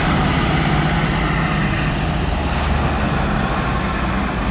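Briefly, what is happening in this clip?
Road traffic: cars and motorcycles driving past.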